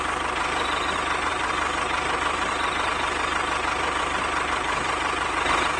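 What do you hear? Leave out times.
An engine running steadily at an even idle, unchanging throughout.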